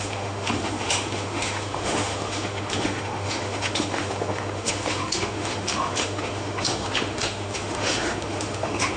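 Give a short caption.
Two people eating fried rice and chilli chicken with their hands: chewing and lip smacks, with fingers working the rice on their plates, heard as a steady stream of small wet clicks.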